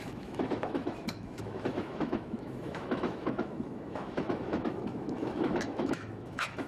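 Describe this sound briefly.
Cutlery and dishes clinking at a meal: irregular small clicks and taps of spoons on plates.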